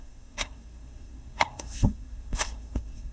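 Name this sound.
clock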